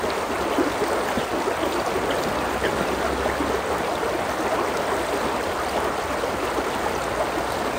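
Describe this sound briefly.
Forest stream running over rocks: a steady, even rush of flowing water.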